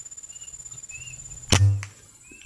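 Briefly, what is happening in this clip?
A single shot from a bullpup PCP air rifle firing a slug.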